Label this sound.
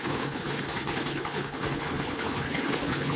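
ice cream spatulas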